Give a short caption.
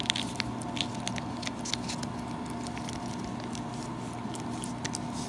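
A cat licking paste treat from a squeeze tube: quick, irregular wet tongue clicks and smacks.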